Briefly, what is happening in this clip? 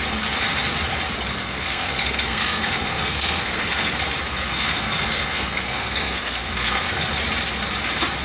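Schwinn air bike's fan wheel spinning as it is pedalled: a steady whirring rush of air, with a few sharp clicks from the bike's moving parts.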